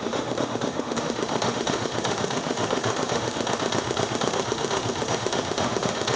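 Motor-driven sugarcane juice crusher running, a rapid, steady mechanical clatter.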